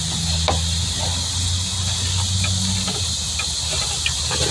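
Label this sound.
wrench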